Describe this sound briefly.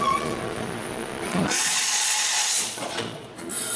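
Okuma MC-40VA vertical machining centre.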